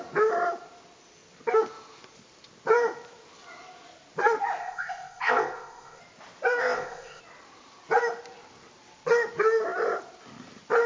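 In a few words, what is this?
dog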